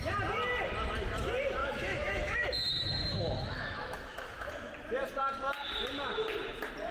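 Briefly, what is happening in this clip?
Handball game sounds echoing in a large sports hall: players calling out to each other, the ball bouncing on the wooden floor, and a few brief high squeaks of sneakers on the parquet.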